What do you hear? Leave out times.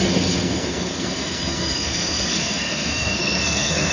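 Freight train tank cars rolling through a curve, their steel wheels squealing against the rail in several high, slowly shifting tones over a steady low rumble. The squeal is flange and wheel friction as the cars are forced around the curve.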